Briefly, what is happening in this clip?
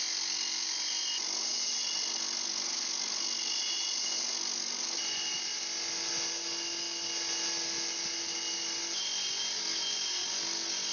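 Bench grinder's wire wheel running with a rusty axe head held against it, scrubbing off the rust.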